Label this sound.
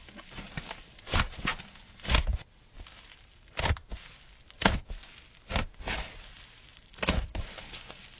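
slime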